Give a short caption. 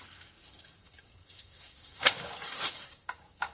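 A steel tape measure being pulled out and handled against metal suspension parts: scattered clicks, clinks and rattles, with a couple of dull knocks.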